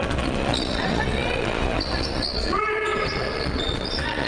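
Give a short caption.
Basketball game in an echoing gym: a ball dribbled on the hardwood floor, sneakers squeaking and spectators chattering and calling out throughout.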